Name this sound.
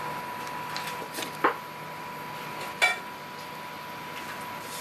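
background noise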